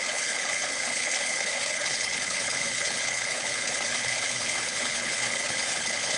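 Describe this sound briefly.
Milling machine spindle running.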